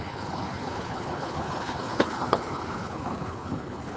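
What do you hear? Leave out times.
Steady low rumble and hiss.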